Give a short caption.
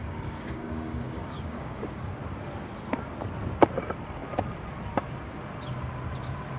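Electric locomotive and container freight train approaching from a distance.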